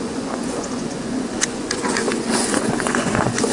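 Footsteps through grass: irregular light crackles and rustles that begin about one and a half seconds in, over a steady low hum.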